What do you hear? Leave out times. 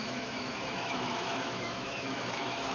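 Upright vacuum cleaner running steadily over carpet.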